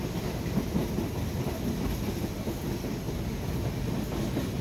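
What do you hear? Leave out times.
Express train 71 running at speed, heard from inside a passenger coach at a barred window: a steady loud rumble of wheels on the rails with rail-joint clicks all through.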